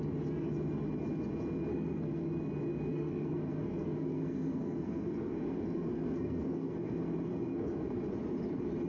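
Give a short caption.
Boeing 737 MAX 8 airliner cabin noise: the steady rush of its CFM LEAP-1B engines and airflow.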